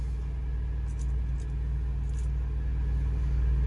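Diesel engine of a 2022 International semi truck idling steadily, a low even rumble heard from inside the cab.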